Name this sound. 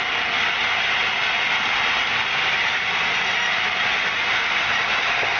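band saw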